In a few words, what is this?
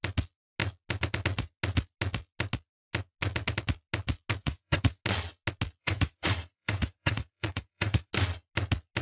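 taps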